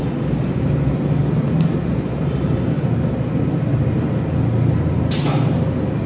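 A steady low background hum. Metal surgical instruments, a needle holder and forceps used for suturing, give a sharp click about one and a half seconds in and a brief scrape about five seconds in.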